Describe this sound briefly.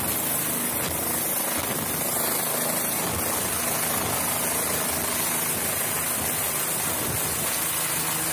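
OH-58D Kiowa Warrior helicopter taking off: the rotor and turboshaft engine run loud and steady as it lifts from the hover and climbs away overhead.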